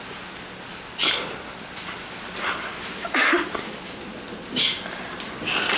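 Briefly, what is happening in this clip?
Scattered light clicks, taps and rustles.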